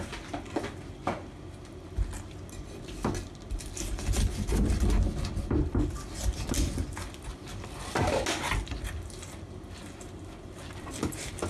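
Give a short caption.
Kitchen knife cutting and scraping through a whole morwong on a wooden chopping board, with scattered knocks and clatter of blade and fish against the board and steel sink.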